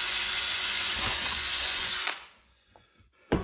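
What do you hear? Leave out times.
Cordless drill running steadily as a 15/64-inch bit bores through a plastic snowmobile ski, with a high whine over the motor noise.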